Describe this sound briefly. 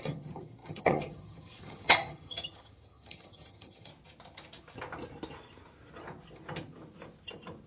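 Socket ratchet and wrench working bolts while the steering rack is being removed.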